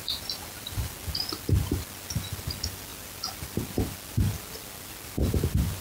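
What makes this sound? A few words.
cat licking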